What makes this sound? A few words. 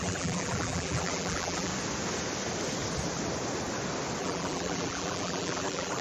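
water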